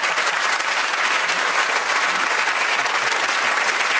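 Studio audience applauding: steady, dense clapping from a large crowd.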